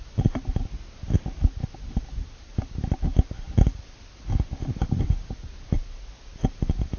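Handling noise picked up by a shotgun microphone held in bare hands without a blimp: irregular low thumps and knocks as the fingers shift and grip along its body.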